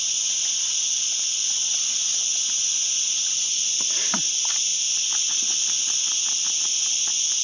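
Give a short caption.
Steady, high-pitched chorus of insects droning without a break.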